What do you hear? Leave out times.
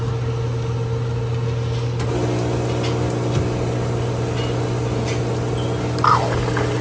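Soda fountain drink dispenser pouring soda into a glass over the machine's steady low hum.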